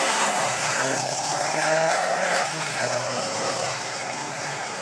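Rally car engine at high revs under hard acceleration, its pitch climbing for about two seconds, then dropping sharply at an upshift about three seconds in and running on at high revs.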